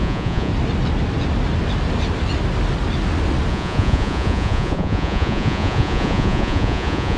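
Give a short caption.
Steady rush of a passenger ferry's churning wake behind the stern, with wind buffeting the microphone and a constant low rumble underneath.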